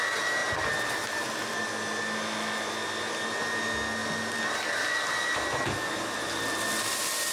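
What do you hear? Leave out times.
Miele Revolution 500 S556 cylinder vacuum cleaner running with its electric powerhead, a steady high motor whine over rushing air, as porridge oats are sucked up off the carpet.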